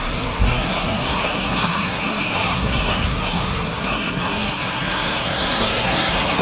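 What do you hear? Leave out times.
Several 1/8-scale RC buggies and truggies racing around a dirt off-road track, their motors whining and rising and falling in pitch as they speed up and slow down.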